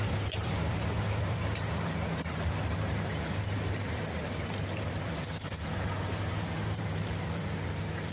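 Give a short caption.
Steady high-pitched chorus of insects in the woods.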